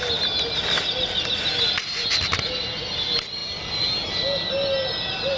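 Evening jungle chorus of calling animals: a dense high-pitched chorus of fast trills runs throughout, under a series of short, low, arched calls repeated over and over. A few sharp clicks sound around the middle.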